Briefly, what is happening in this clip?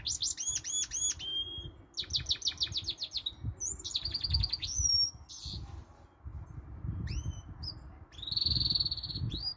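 Goldfinch mule (goldfinch × canary hybrid) singing in phrases of fast, high trills and twitters mixed with canary-like notes, with short pauses between them, over a low rumble.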